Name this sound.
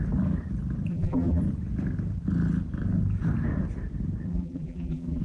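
cat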